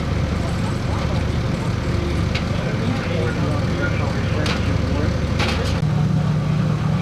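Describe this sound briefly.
Fire apparatus diesel engines idling with a steady low hum.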